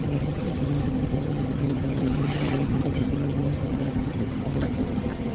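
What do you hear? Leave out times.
Garbage truck engine running on the move, its note rising and falling as it speeds up and slows.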